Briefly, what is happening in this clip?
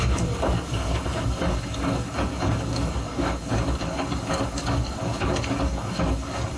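Miele Softtronic W 3100 front-loading washing machine washing: the drum turns with wet laundry and water inside, giving a low rumble with irregular soft knocks.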